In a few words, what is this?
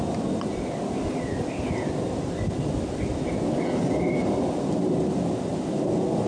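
jet bomber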